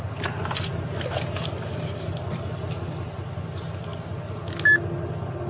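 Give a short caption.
Steady low rumble of an idling vehicle.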